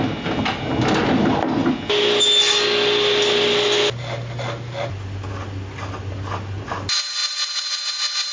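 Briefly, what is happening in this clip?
Wooden pieces being handled with knocks and scrapes.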